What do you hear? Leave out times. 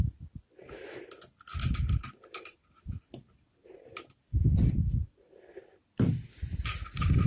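Hands fitting a holster hanger's metal hardware onto a segmented hard-plastic gun belt, making irregular handling noise.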